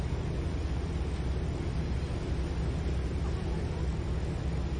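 Boat engine running with a steady, loud low rumble, mixed with wind on the microphone and the rush of the churned wake. A gull cries faintly near the end.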